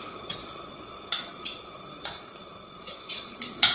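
Metal utensil tapping and scraping against a ceramic bowl while beaten eggs are stirred: faint, irregular clinks, about eight in four seconds.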